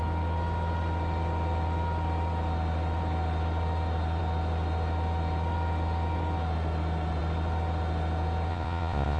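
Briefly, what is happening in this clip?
Oliver 77 tractor's six-cylinder engine running at a steady, even speed under load while pulling a plow.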